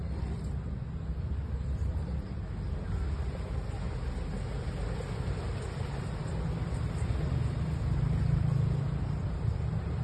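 Steady rush of vehicles driving through a flooded street, with wheels splashing through the water and a constant low rumble, heard from a moving rickshaw; a little louder about seven and a half seconds in.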